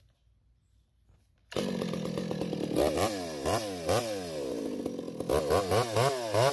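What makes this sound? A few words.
chainsaw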